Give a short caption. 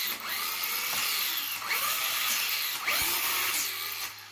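Hosim X08's brushless motor and metal-geared drivetrain whining as the throttle is pulled and released several times.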